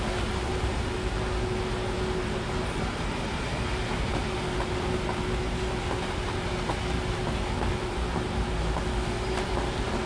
Salvador, Bahia, Brazil - Roadworks and Thunder, pre World Cup 2014
Recorded from the 5th floor of my apartment, in Barra, Salvador in Brazil. The seemingly never ending roadworks are in full swing in this World Cup 2014 host city. There are growing doubts that they will be finished in time. They say that all will be completed, but in the Brazilian way. With the paint still wet....The roadworks can be heard, as always, along with the omnipresent shore-break. The thunder is starting to roll in, as we are now in the rainy season. The ominous soundscape mirrors the growing unrest in the country, at this; "their" World Cup. Only 20 days to go.....
22 May 2014, 14:15